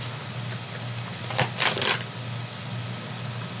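Tarot cards being shuffled by hand: quiet sliding and rustling of the deck with a few sharp card snaps around the middle, over a faint steady low hum.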